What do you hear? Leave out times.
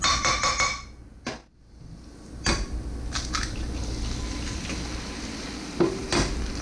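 A metal spatula clinking and scraping against a frying pan.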